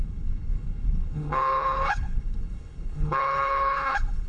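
Hand-blown goose call sounding two long, drawn-out honks, each under a second and about two seconds apart, calling to distant flying geese. Wind rumbles on the microphone underneath.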